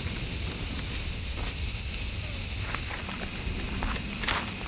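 Steady high-pitched buzzing of a summer insect chorus, with a few faint footsteps and knocks of camp gear being carried underneath.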